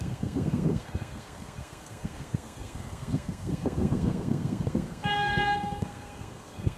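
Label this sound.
train horn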